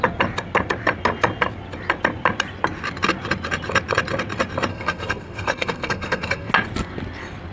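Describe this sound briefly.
Slate pencil pieces crunching and cracking as a stone block is pressed and rubbed over them on a stone slab, grinding them to grit.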